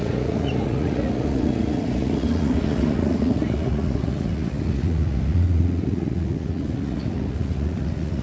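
Busy city street: steady traffic noise of car and motorcycle engines, with a low engine rumble that swells about five seconds in, and voices of passers-by.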